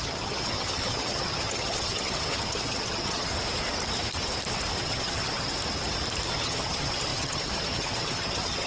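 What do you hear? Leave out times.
Hoh River running over gravel: a steady, even rush of flowing water.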